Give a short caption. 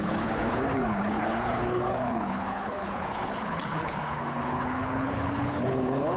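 Several supercars pulling away one after another, their engines revving with rising and falling pitch as they accelerate and change gear.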